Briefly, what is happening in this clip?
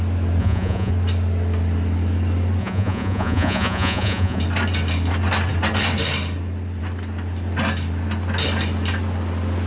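Caterpillar 320CL excavator's 3306 diesel engine running steadily, with irregular metallic clanks and rock clatter as the bucket works rock.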